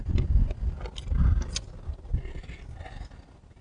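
Keys jangling on their ring as a key is turned in the lock of an RV compartment door. There are several sharp clicks of the lock and latch in the first two seconds, followed by quieter handling as the door is swung open.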